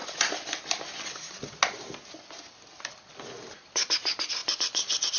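Paper rustling and crinkling as hands handle a folded paper boat, with scattered light clicks. About three and a half seconds in, a fast, even run of high ticks starts.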